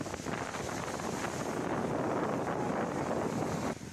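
Wind buffeting the microphone, growing louder through the second half, over the wash of small waves breaking on the shore; it cuts off suddenly at the end.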